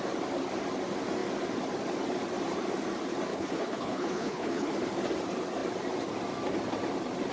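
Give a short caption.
Tatra T3SU tram running between stops, heard from inside the car, with a steady running noise of wheels and motors.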